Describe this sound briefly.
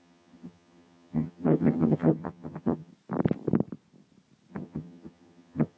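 A hand rubbing a cat's belly fur close to the microphone.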